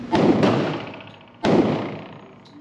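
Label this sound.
pistol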